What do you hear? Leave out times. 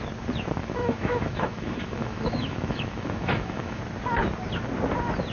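Chickens calling in a farmyard.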